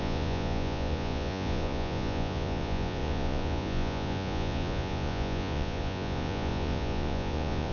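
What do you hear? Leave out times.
Steady road and wind noise of a car driving along a road.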